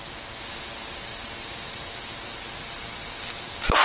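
Steady hiss of a light twin airplane's cabin noise heard over the headset intercom. It is an even, unchanging rush with faint steady engine tones beneath.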